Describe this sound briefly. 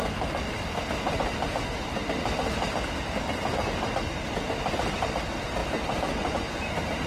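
Empty coal hopper wagons of a freight train rolling past, their wheels clacking over rail joints in a repeating rhythm over a steady rumble, with a faint steady high whine.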